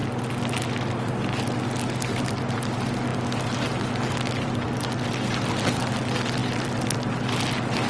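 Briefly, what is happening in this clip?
Plastic bubble wrap crinkled and squeezed by hand close to the microphone: a dense, continuous crackling with a few louder clicks, over a steady low hum.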